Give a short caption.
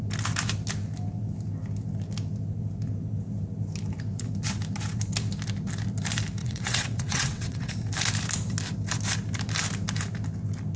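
3x3 plastic Rubik's cube having its layers turned by hand, a fast run of clicks and clacks.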